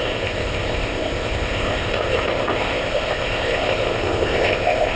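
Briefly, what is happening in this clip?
Underwater pool ambience heard through a submerged camera: a steady muffled water noise.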